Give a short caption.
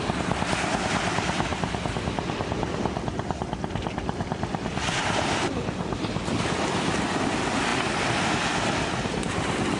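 Small boat engine running steadily over waves washing onto the beach.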